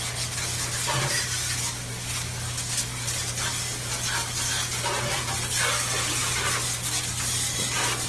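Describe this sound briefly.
Water from a hose spray nozzle blasting against the inside of a stainless-steel deep-fryer vat.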